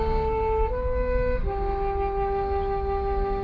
Huangxing Park, Shanghai - Practice singing
A group of elderly people are practicing singing chorus, Binaural recording, Zoom H6+ Soundman OKM II ( SoundMap20131122- 6 )